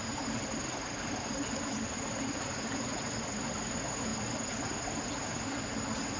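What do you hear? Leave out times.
Insects, crickets or similar, trilling in a steady, high-pitched chorus that never pauses.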